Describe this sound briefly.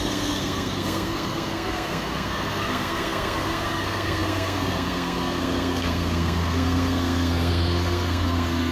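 Heavy truck's diesel engine labouring in low gear as the truck pulls a tanker around a steep hairpin, its engine note steady and low with pitch changes several times as it works through the bend.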